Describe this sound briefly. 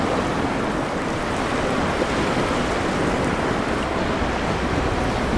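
Shallow surf washing up a sandy beach: a steady, even rush of waves.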